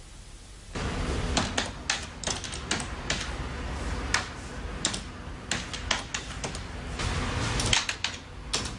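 Typing on a computer keyboard: irregular runs of clicking keystrokes, starting about a second in.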